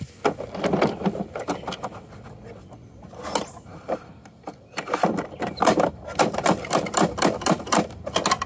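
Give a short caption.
Runs of rapid plastic clicking and ratcheting from a Bruder toy garbage truck's bin-lifting mechanism being worked by hand, in several bursts of quick ticks with short pauses between.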